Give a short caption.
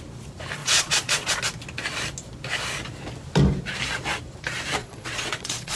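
Quick squirts of a trigger spray bottle misting hair, mixed with a hairbrush rubbing through wet hair in short strokes.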